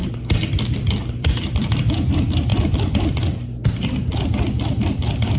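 A hand brayer is rolled back and forth over a sheet of paper on an inked printing plate, pressing the paper down to pull a print. It makes a steady low rolling rumble, with sharp clicks about a half, one and a half and three and a half seconds in.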